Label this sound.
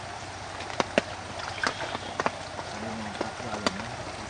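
ambience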